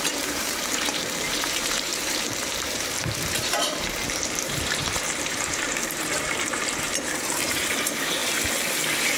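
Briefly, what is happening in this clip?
Sliced onions and green chillies sizzling steadily in hot oil in a metal kadhai, with a few scrapes and taps of a metal spatula against the pan as they are stirred.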